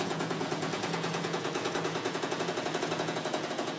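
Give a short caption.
Fast, even run of metal-on-metal strikes on a sheet-steel panel, with the panel ringing under them.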